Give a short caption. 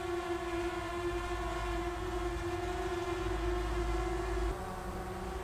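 DJI Mavic quadcopter drones (Mavic Air, Mavic Pro and Mavic 2 Zoom) hovering in turn close to the microphone: a loud, steady propeller whine made of several pitched tones.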